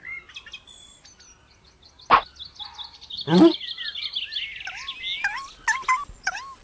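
Birds chirping and twittering, with the chirps busier and louder in the second half. A sharp click comes about two and a half seconds in, and a short, loud swooping sound about a second later.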